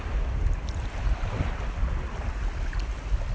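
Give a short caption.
Steady wind noise on the microphone over the wash of small sea waves.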